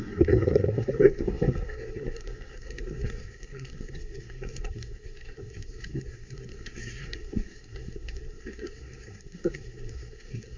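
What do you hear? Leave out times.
Underwater sound picked up by a diving camera over a coral reef.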